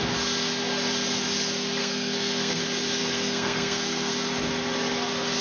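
Haas EC-400PP horizontal machining center powered up and running: a steady mechanical hum with a couple of held tones over a constant hiss that swells now and then.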